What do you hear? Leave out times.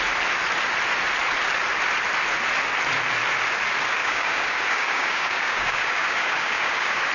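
Opera-house audience applauding steadily, greeting the conductor at the podium.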